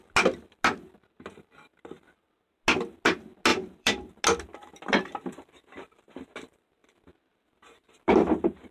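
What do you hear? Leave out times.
Batoning.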